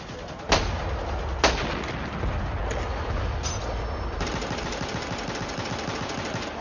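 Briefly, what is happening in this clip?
Gunfire.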